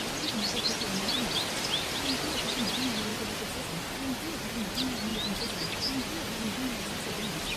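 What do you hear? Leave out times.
Small birds chirping in short, scattered calls over a steady background hiss of nature ambience.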